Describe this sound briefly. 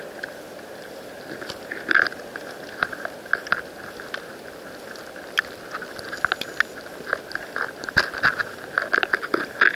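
Underwater sound in shallow sea water: irregular clicks and crackles over a faint steady hiss.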